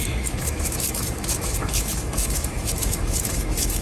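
Soft wet squishing of oiled hands pressing and patting a ball of mashed plantain, made of many small sticky clicks.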